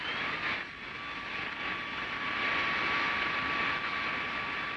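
Panavia Tornado prototype's twin RB199 turbofan engines running at taxi power: a steady high whine over a rushing jet noise, growing louder about two seconds in.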